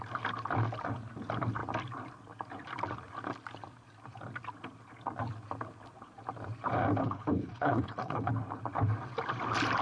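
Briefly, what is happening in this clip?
Sea water splashing and rushing around a kayak in surf, with irregular splashes throughout.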